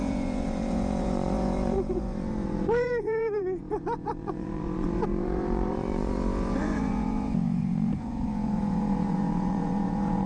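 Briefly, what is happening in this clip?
Kawasaki Z250 parallel-twin engine running under way, its pitch rising and falling with the throttle, over a steady wind rumble on the helmet microphone.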